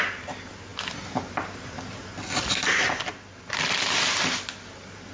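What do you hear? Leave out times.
Kitchen knife chopping baby carrots on a plastic cutting board.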